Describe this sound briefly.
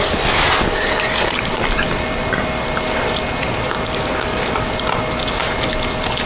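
Miniature schnauzer chewing a broccoli floret: scattered small crunches and clicks of its teeth.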